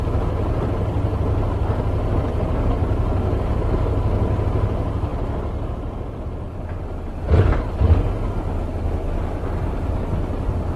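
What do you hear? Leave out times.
Honda NC750X motorcycle's parallel-twin engine running steadily at low speed, with low road rumble from its tyres on cobblestones, heard from on the bike.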